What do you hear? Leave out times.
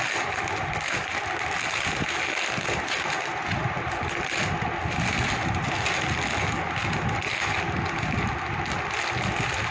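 Plastic packaging crinkling and rustling as a polythene courier mailer and a clear plastic garment bag are pulled open and handled, with frequent sharp crackles at irregular moments.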